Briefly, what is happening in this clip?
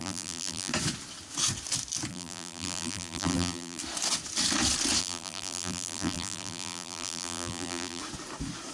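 Irregular knocks, scrapes and rustling from a firefighter picking apart foil-faced insulation and wooden boards around a metal stove chimney pipe, opening it up to find where the smoke is coming from.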